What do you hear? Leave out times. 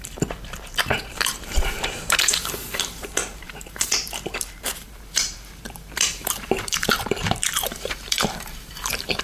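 Close-miked ASMR mouth sounds of fingers being licked: wet lip and tongue smacks in a rapid, irregular run of sharp clicks.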